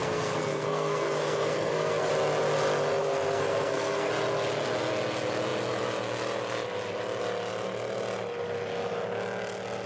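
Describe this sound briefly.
Supercharged displacement race boat engines running at high revs as the boats race past.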